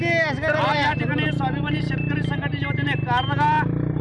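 A vehicle engine idling steadily underneath loud men's voices speaking over it.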